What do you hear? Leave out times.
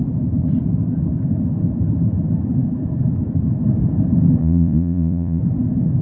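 Steady low roar of an Airbus A330-200's engines and airflow, heard inside the cabin over the wing while the airliner climbs through cloud.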